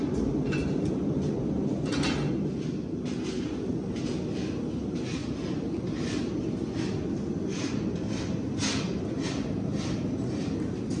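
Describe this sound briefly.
Busy barn ambience: a steady low rumble with background voices and scattered, irregular sharp knocks and taps.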